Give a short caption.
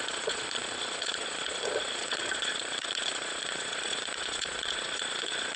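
Underwater ambience picked up through a waterproof camera housing: a steady faint hiss with a thin high tone, scattered with small clicks and crackles.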